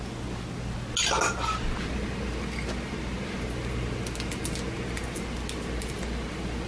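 A quick cluster of clinks from a metal utensil against dishware about a second in. Later comes faint, scattered crinkling as the foil wrapper of a stock cube is peeled open.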